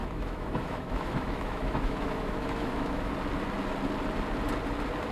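Car driving on a rain-wet road, heard from inside the cabin: steady engine and road noise.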